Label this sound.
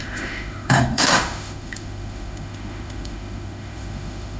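geoduck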